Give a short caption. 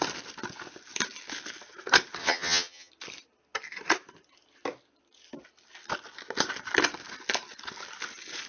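Trading-card pack wrappers being torn open and crinkled by hand: an irregular run of crackles and rips with a few short pauses.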